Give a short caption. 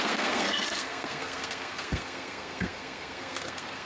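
Camping gear handled on and around a wooden table: scattered clicks, clinks and knocks as a tripod light stand, a cooler and glass bottles are set up and moved about.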